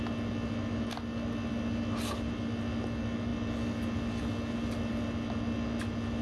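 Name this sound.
air conditioner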